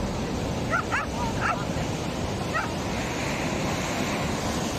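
Ocean surf breaking and washing over shoreline rocks, a steady rush, with four or five short, rising high-pitched calls between about one and three seconds in.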